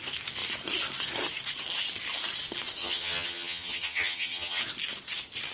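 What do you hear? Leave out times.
Paper napkin crinkling and rustling as hands handle and fold it around a bunch of fresh red chili peppers.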